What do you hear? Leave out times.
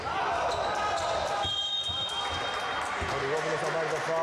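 A basketball bouncing on an indoor court during play, over players' voices calling out.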